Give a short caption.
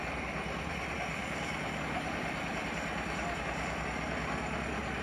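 Small stationary-type engine of a self-propelled rice thresher running steadily, with a low, even hum and a rattle of the machine as it is driven along.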